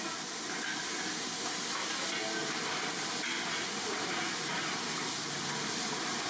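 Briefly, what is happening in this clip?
Steady hiss from a large aluminium pot of rice cooking over a high-flame commercial gas burner, with a few short clinks of a long metal ladle against the pot.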